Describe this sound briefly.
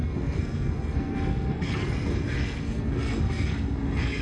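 Container freight train's loaded flat wagons rolling past close by: a steady rumble of steel wheels on rail, with clacks over the rail joints and a few brief wheel squeals.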